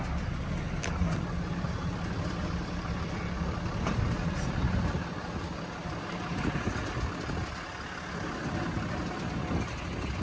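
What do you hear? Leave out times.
Vehicle engine running steadily while driving down a clay track, heard from inside the cab with a window rolled down.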